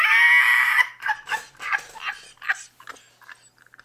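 A man's loud, high-pitched shriek of laughter, followed by a string of short laughs, a few a second, that die away.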